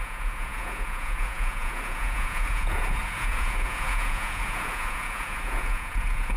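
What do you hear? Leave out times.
Wind rushing over the microphone of a helmet-mounted camera on a downhill mountain bike, with a steady rumble and the repeated knocks and rattles of the bike over rough, rocky dirt trail.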